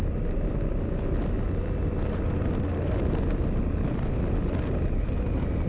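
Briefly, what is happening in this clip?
2018 Honda Africa Twin DCT's parallel-twin engine running at a steady road pace, mixed with wind noise on the microphone. The rumble is loud and steady, with only slight changes in pitch.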